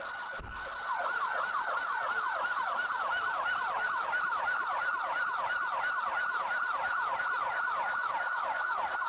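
Police siren in a rapid yelp, a quick run of falling sweeps, several each second. It grows louder about a second in, just after a brief low thump.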